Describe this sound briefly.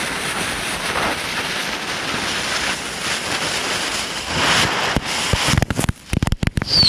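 Small ground firework going off.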